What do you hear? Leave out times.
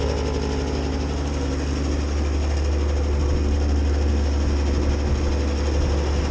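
Kubota B2601 compact tractor's three-cylinder diesel running under load, driving its front-mounted PTO snowblower as it throws snow, loud and steady.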